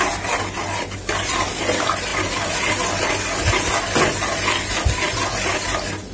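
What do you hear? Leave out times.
A metal spoon stirring baking soda and water in a bowl: faint scraping with a few light taps against the bowl.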